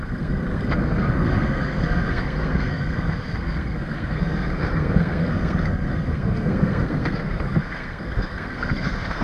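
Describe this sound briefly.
Water rushing and splashing along the hulls of a Hobie Tandem Island sailing kayak under sail through choppy sea.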